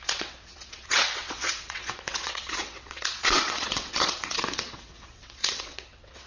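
Crinkling rustles of a baseball card pack's wrapper being handled and torn open by hand, in several short bursts.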